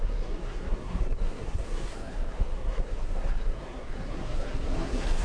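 Wind buffeting the microphone over a steady rush of surf and churning water, with a small outboard-powered boat running through it. The rush rises and falls in gusts.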